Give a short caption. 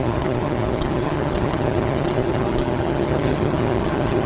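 A steady mechanical hum with hiss, holding two even tones throughout, with faint scattered high ticks.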